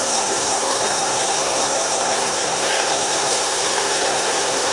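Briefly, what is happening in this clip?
Loud, steady whooshing noise from a running blower-type machine.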